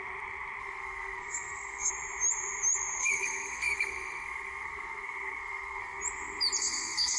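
Nightingale singing: a series of four long, high whistles, each opening with a short upward flick, then a couple of sharper notes and, near the end, a fast run of repeated notes. A steady faint background noise lies underneath.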